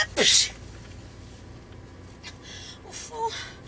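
A woman sneezing hard at the very start, a falling 'aah' into a noisy burst, set off by an allergy to the driver's perfume. After it, a steady low car-cabin rumble with brief soft vocal sounds about three seconds in.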